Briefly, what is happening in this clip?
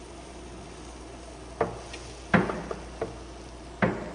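Food sizzling in a pan on a gas stove while a utensil stirs it, clinking and scraping against the pan.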